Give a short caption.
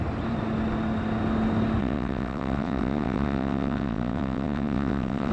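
Triumph Tiger 800 XCx's three-cylinder engine running at highway cruising speed, with wind and road noise.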